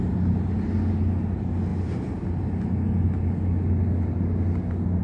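Vehicle engine running steadily while moving slowly, a constant low hum with an even note that does not change.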